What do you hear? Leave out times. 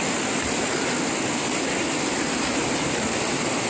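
A steady, high insect drone over field ambience, with a few faint clicks.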